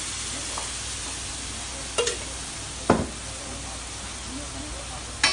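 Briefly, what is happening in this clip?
Butter and masala sizzling on a hot flat iron griddle (tawa), with a steady hiss.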